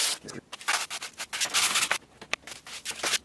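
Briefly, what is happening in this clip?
150-grit sandpaper rubbed by hand over a white 3D-printed PLA part in a run of short, uneven back-and-forth strokes: light sanding to smooth the print.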